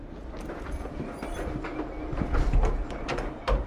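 Footsteps and a string of small clicks and knocks as a person walks through an empty room; near the end a closet door latch clicks and the door is pulled open.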